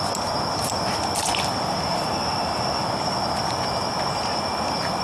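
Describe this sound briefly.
Crickets trilling steadily in one continuous high thin note, over a steady low hiss.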